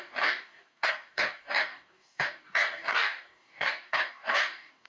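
Homemade shaker, a plastic bottle half-filled with dried pasta, rattling in a steady rhythm as it is shaken and knocked with a spoon. The beats come in repeated groups of three, roughly a second and a half apart.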